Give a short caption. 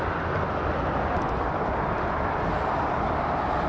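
Electric passenger trains running past at speed: a steady rushing roar of wheels on rail and air, with a faint hum that drifts slowly in pitch.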